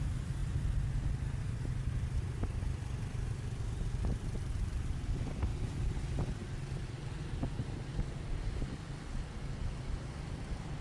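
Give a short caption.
A moving motor scooter's engine and road noise, heard from the bike in light traffic, with wind buffeting the microphone.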